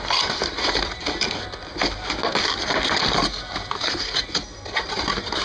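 Cardboard packaging of a CPU retail box being handled: irregular rustling, scraping and tapping as the folded cardboard insert is opened around the stock heatsink and fan.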